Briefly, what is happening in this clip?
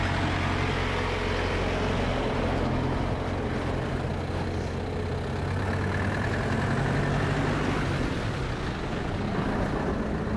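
Diesel school buses driving slowly past one after another, their engines swelling as each comes close.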